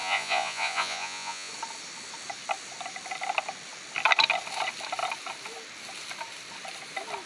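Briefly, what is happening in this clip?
Two water buffalo fighting with locked horns, heard as bursts of rapid clicking and crackling from horns and hooves in dry rice stubble, several times with pauses between.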